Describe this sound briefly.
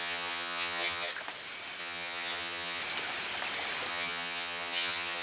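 Night forest ambience: a steady hiss like running water or light rain under a faint, steady insect trill, with scattered sharp clicks of spoons against metal pots and bowls.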